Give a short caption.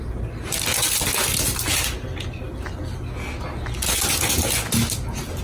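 Small dog playing with plush toys on a rug.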